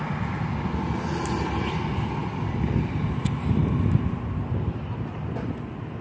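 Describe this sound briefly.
City street traffic.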